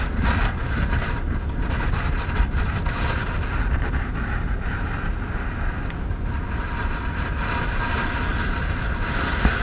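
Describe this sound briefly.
Strong wind buffeting the microphone of a body-worn camera: a steady, heavy low rumble.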